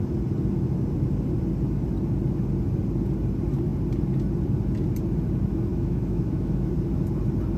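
Airliner cabin noise in flight: a steady low rumble.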